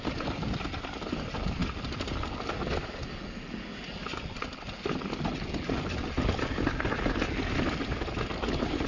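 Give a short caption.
Downhill mountain bike riding fast over a rocky trail: a continuous rattling clatter of the tyres and bike hitting rocks and roots.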